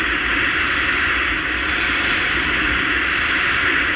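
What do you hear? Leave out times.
Steady rush of airflow over the helmet camera's microphone during a paraglider flight, loud and unbroken.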